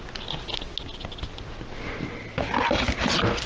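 Cardboard shipping box being opened by hand, its flaps and packing rustling loudly from about two and a half seconds in, after a few faint clicks and scuffs.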